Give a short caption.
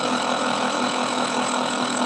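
Countertop vacuum sealer's pump running steadily, drawing the air out of a bag holding a half chicken.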